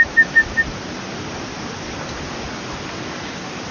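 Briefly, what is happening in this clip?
A quick run of five short, high whistled notes.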